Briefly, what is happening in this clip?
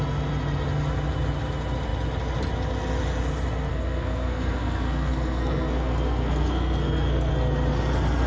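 John Deere S780 combine's diesel engine running steadily.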